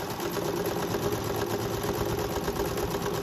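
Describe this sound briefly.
Singer SM024 electric sewing machine running steadily at speed, stitching a seam through a piece of cloth: a rapid, even clatter of the needle mechanism over a steady motor hum. It is a test seam with a freshly set needle.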